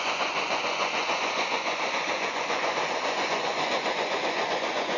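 A moving train on the rails, a continuous fast rattling clatter with no let-up.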